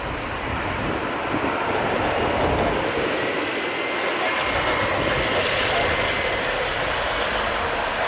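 Boeing 777 freighter's GE90 turbofan engines running as the jet rolls along the runway: a steady rushing roar with a faint high whine, a little louder from about one and a half seconds in.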